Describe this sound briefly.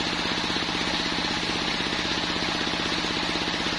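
Home-built circular sawmill running steadily while its large blade rips lengthwise through a Jenitri log: an even drone with a fast, regular pulse that does not change.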